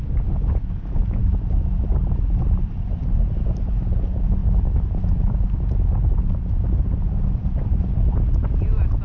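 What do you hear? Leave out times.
Wind buffeting a camera microphone on a parasail rig aloft, a steady low rumble with hiss above it.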